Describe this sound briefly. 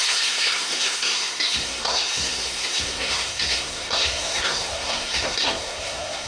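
Minced garlic, ginger and green onion sizzling and crackling in hot oil in a wok, stirred with a metal ladle that scrapes and knocks against the pan.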